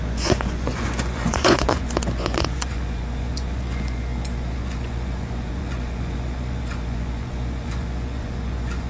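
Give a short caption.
A pet crab eating an anchovy.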